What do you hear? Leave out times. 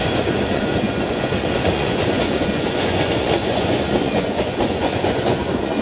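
Freight train tank cars rolling past close by: a steady rumble of steel wheels on rail with clickety-clack as the wheels cross the rail joints.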